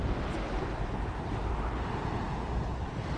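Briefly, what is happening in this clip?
Small waves breaking and washing over a shingle beach.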